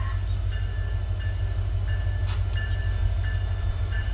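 Low, steady rumble of a diesel freight locomotive approaching from a distance. Short, high, steady tones repeat on and off above it.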